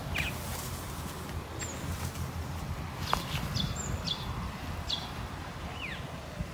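Birds calling: scattered short high chirps and a couple of falling whistles, over a low background rumble.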